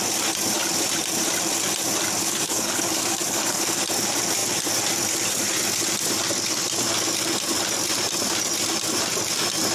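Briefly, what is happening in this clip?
Small sheet-fed offset printing press running: a steady mechanical whir and hiss with a constant low hum from its drive.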